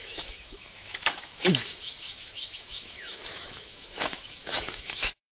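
A few scattered footsteps crunching on dry leaf litter over a steady high-pitched insect drone. The sound cuts out completely for a moment about five seconds in.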